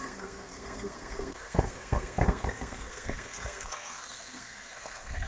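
Hot water running from a kitchen faucet onto a cast iron skillet in a stainless steel sink while the skillet is scrubbed, with a few sharp knocks about one and a half seconds in and a duller thump near the end.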